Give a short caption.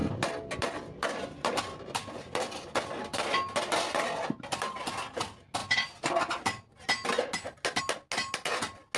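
Hand hammer striking a thin round iron disc on an anvil, beating the freshly cut blank flat.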